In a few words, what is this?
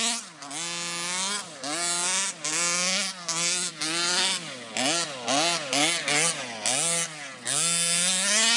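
RC car engine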